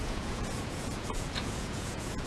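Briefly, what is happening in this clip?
Cotton round soaked in isopropyl alcohol rubbing back and forth over a pistol slide, a faint scratchy wiping to clean off residue and oil.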